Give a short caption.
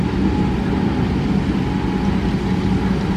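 Kobelco SK200 hydraulic excavator's diesel engine running steadily as the machine digs and lifts its bucket, with a few short knocks.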